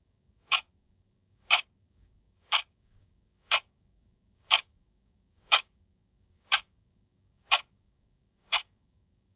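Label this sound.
clock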